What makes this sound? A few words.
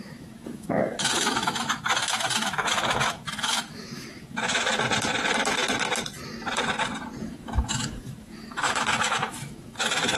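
marker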